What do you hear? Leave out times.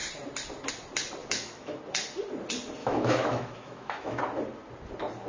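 Foosball table in play.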